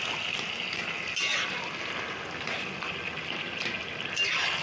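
Taro leaves and fried hilsa fish heads sizzling in a pan while a metal spatula stirs and breaks up the fish heads. A few sharp taps and scrapes of the spatula on the pan stand out over the steady sizzle.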